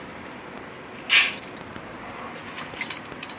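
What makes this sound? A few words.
cat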